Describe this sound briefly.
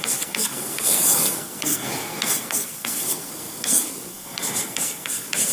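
Chalk writing on a blackboard: a string of irregular sharp taps as the chalk strikes the board, with faint scratchy strokes between them.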